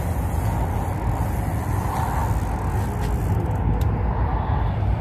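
Steady low rumble of wind buffeting the microphone, with a couple of faint clicks about two and a half and three and a half seconds in.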